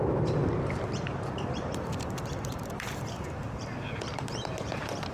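Steel petanque boules clacking: one sharp click about two and a half seconds in, then a quick run of about seven clicks near the end. Faint bird chirps sound in the background.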